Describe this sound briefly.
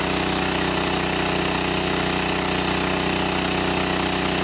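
Small engine-driven water pump running steadily, pumping water out of a pond, with water rushing from its discharge hose. Its tone shifts a few times along the way.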